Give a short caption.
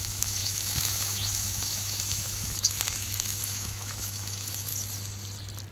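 Burning, melted toy on a hot brick sizzling and hissing as water is poured over it to put out the flames.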